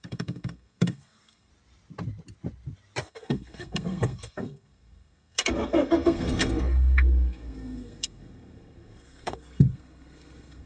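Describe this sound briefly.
A run of short knocks and thumps.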